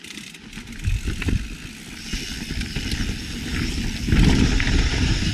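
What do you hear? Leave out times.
Mountain bike rolling fast down a dirt trail: tyre noise with frequent clicks and rattles over bumps, and wind buffeting the microphone.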